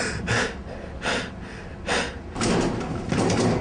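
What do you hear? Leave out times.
A young man gasping in panic as he wakes.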